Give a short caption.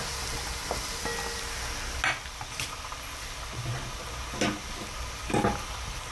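Hot oil sizzling in a metal kadhai as fried bombil (Bombay duck) pieces are scooped out with a wooden spatula. The spatula knocks sharply against the pan and plate several times.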